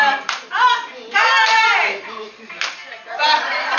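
Two sharp handclaps about two seconds apart, between bursts of a person's voice.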